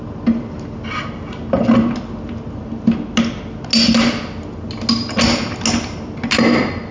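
Metal clinks and knocks as a meshed pair of gearbox shafts, the pinion and input shafts of a sequential gear kit with the first/second selector fork, are lowered and settled into the gearbox case. A string of sharp metallic strikes with a short ring, the loudest ones in the second half.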